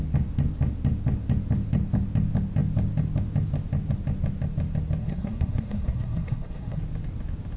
swinging lid of a bin
lid, swinging, rubbish, bin, can, beat